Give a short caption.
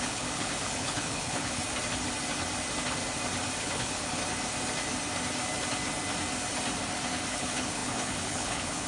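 Steady din of stainless-steel factory processing machinery and conveyors running: a dense, unbroken noise with a faint steady hum in it.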